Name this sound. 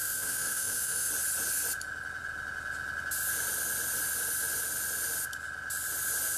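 airbrush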